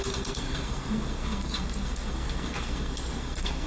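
Computer keyboard typing as numbers are keyed into a software colour panel: a quick run of key clicks in the first half second, then single clicks spaced out over the rest, faint over a low steady hum.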